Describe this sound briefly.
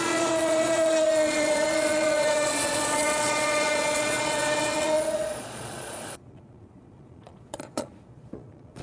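Router table with a straight bit.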